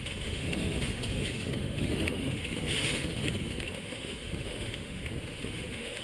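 Mountain bike descending a wet gravel forest trail at speed: a steady rumble of tyres over wet ground and wind buffeting the GoPro's microphone, with the bike rattling over bumps. A brief hiss comes about two and a half seconds in and a sharp knock near the end.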